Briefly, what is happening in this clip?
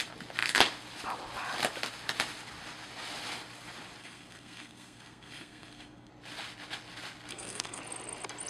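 Tissue paper and crinkly plastic gift wrapping rustling and crackling as a present is pulled open by hand. The rustling comes in uneven spurts, with a few sharp snaps.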